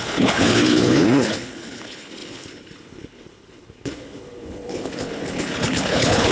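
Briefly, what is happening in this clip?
Enduro dirt bike engines revving hard on a forest climb.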